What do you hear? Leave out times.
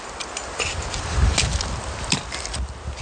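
A hatchet splitting firewood on a chopping block.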